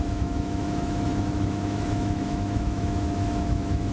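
Bass boat outboard motor running steadily at cruising speed, a constant hum over rushing wind and water noise.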